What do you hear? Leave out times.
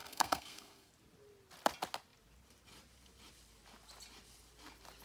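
A landed fish being handled on a wet mat.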